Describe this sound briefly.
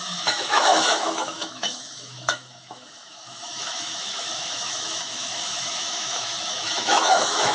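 A slotted metal spatula stirring and scraping a thick spinach-and-beef mixture in a metal pot over the flame, in bunches of strokes, with the oil sizzling steadily between them. This is the bhuna stage of frying, when the masala is cooked until the oil separates.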